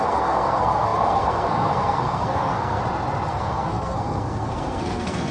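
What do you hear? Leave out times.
A 7.5-inch gauge live steam locomotive and its riding cars rolling along the track, wheels running on the rails.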